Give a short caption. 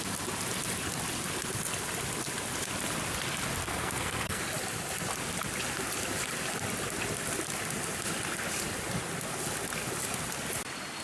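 A small stream running steadily.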